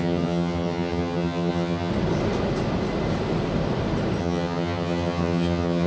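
Stockholm metro C20 train running at speed, heard from inside the carriage: a steady low rumble of wheels on rail with a few faint clicks.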